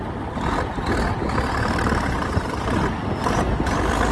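Heavy vehicle engine running steadily, with a faint whine slowly rising in pitch from about a second in.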